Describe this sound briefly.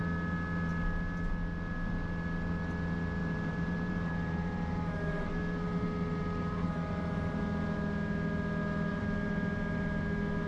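Mini excavator's diesel engine running steadily.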